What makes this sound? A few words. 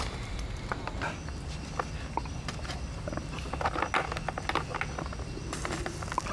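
snail shells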